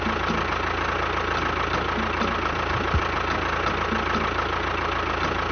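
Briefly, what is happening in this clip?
A motor running steadily with an even hum.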